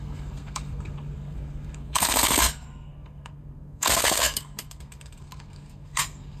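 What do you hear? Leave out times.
Northeast STEN Mk2 gas blowback airsoft submachine gun firing: sharp single shots mixed with three short full-auto bursts.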